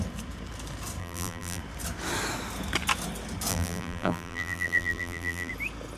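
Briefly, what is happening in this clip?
Scattered metal clinks and rattles of a dog's chain and wire tether being handled as the dog is freed.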